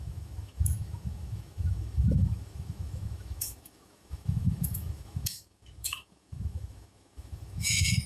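Handling sounds as the SIM card tray of a Huawei Y6 Prime 2018 smartphone is fitted back into its slot: dull rubbing of fingers on the phone and several sharp little clicks, with a quick cluster of them near the end.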